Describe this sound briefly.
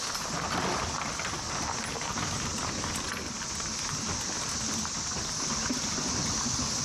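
Horse hooves clip-clopping on the road, with a steady high-pitched chorus of periodical cicadas running underneath.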